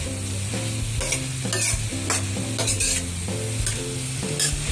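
Shredded cabbage and carrots sizzling steadily in a stainless steel pan as a metal spatula stirs and tosses them, clinking and scraping against the pan about nine times.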